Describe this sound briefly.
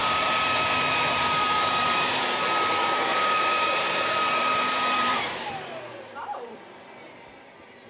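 Electric leaf blower running flat out: a loud rush of air over a steady high motor whine.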